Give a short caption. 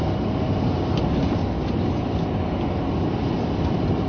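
Scania G460 truck's 13-litre straight-six diesel and its road noise, heard from inside the cab as a steady drone while cruising on the highway.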